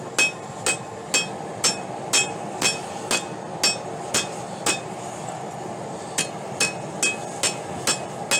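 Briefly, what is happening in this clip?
Steady rushing hiss of a gas forge burner.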